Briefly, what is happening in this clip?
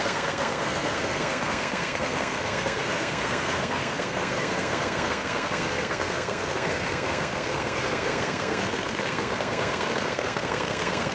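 A huge roll of Chinese red firecrackers going off in one continuous, rapid crackle.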